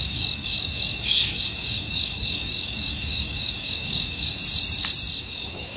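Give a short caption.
Night insects such as crickets chirping faintly.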